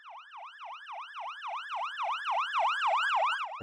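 Ambulance siren in its fast yelp mode, a wail sweeping up and down about four times a second and growing steadily louder. Near the end it is cut off by a sudden loud burst of noise.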